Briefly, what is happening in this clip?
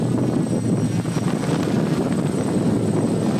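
Hexacopter's six electric motors and propellers buzzing steadily, heard close up from the phone carried on board, with a thin high whine running over the top.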